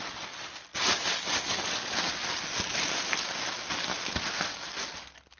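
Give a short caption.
Clear plastic packaging being crinkled and crumpled by hand.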